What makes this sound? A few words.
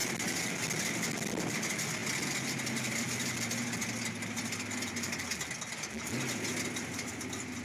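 dune buggy engine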